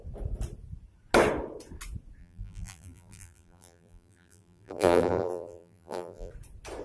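Galvalume gutter sheet being riveted with a hand pop-rivet gun: four sharp metallic cracks, each ringing briefly through the sheet metal, with light clicks of the tool between them.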